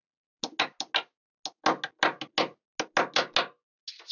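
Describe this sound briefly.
Magnetic balls clicking as prebuilt strips of them snap together one after another.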